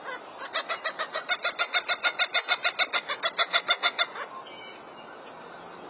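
A bird's rapid call: a run of about two dozen short, clear notes that quickens to about seven a second and lasts about three and a half seconds.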